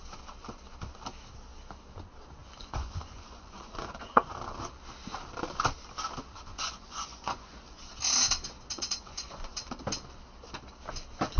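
A cardboard trading-card hobby box being handled and opened: scattered clicks, taps and scrapes of cardboard. About two-thirds of the way through comes a short rustle as the lid and packs are moved.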